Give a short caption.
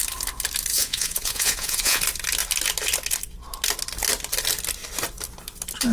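A foil trading-card pack wrapper being crinkled and torn open by hand.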